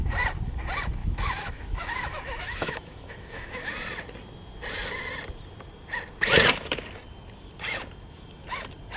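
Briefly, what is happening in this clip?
Brushless-powered RC rock crawler (Axial RR10 Bomber with a Tekin Pro4HD motor) crawling over a log pile: the motor and gear drivetrain whine in bursts as it works.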